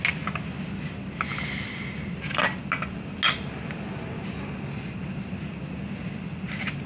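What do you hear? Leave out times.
Crickets trilling steadily at a high pitch, with a handful of sharp clicks and knocks.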